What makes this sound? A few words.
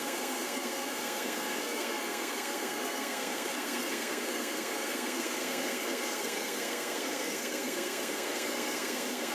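rose engine lathe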